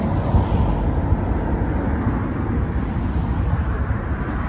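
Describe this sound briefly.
Steady outdoor traffic noise: a continuous low rumble of road vehicles.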